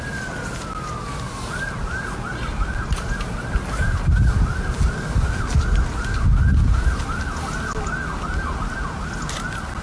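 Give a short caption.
Emergency vehicle siren: a slow wail that rises and falls.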